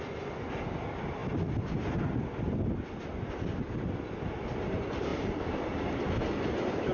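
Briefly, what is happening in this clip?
Long intermodal freight train of container and tank-container flat wagons rolling past.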